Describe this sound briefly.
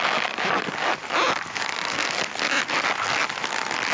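A herd of weaned Nelore calves moving through a dirt corral: a steady crackling, rustling clatter of many hooves.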